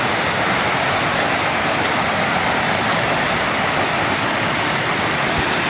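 Steady rush of a rocky mountain river running in white-water rapids over boulders.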